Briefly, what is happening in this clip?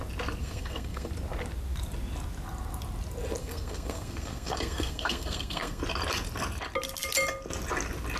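Metal chopsticks clicking against bowls and cold noodle broth dripping and splashing as noodles are lifted into a small bowl.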